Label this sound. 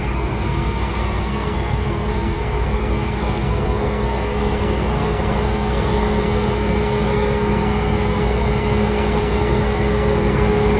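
car engine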